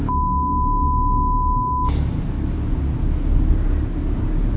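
Edited-in censor bleep: one steady beep tone lasting about two seconds, starting about a third of a second in, over a low rumble.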